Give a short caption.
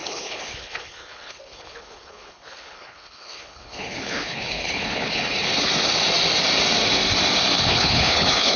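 Keller Vesuv ground-fountain firework.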